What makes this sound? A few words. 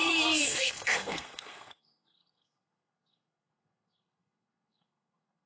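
laughter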